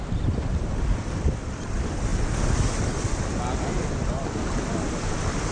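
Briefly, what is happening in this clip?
Wind buffeting the microphone with a steady low rumble, over waves washing against the jetty's rocks.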